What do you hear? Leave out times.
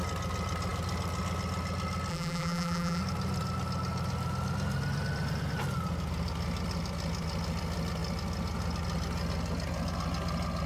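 Engine of an Elwell-Parker ESI 300 propane-powered forklift running steadily as the truck is driven around.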